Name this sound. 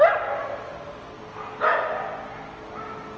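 dog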